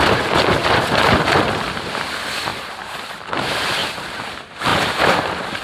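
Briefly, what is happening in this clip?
Camping gear being handled and packed up.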